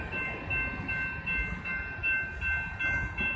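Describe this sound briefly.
Kansas City Southern freight train rolling over the crossing.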